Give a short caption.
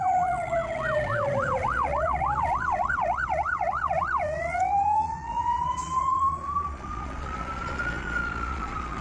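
Sirens of two fire engines on an emergency run, overlapping and switching between a slow rising-and-falling wail and a fast warbling yelp.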